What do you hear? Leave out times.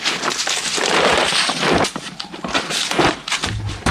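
Plastic tarp crinkling and rustling as a rope is run around it and pulled tight to tie it down over a boat.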